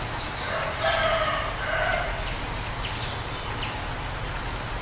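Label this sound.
rooster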